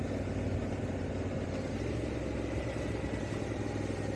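Honda Africa Twin motorcycle's parallel-twin engine running steadily, a low even hum with a constant rush of noise over it.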